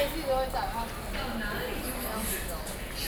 Taipei, Taiwan - Taipei MRT Station
Taipei MRT Station, Sony PCM D50 + Soundman OKM II